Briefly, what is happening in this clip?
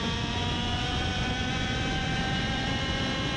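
KZ shifter kart's two-stroke engine at racing speed, heard onboard. Its pitch climbs steadily and holds along the straight.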